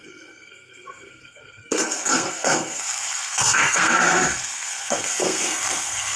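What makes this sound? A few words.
cooking pan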